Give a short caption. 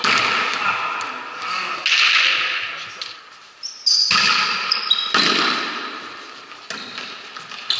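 Volleyball rally in a reverberant sports hall. Several sharp ball strikes, each with a long echoing tail, are mixed with short high-pitched squeaks of shoes on the court floor.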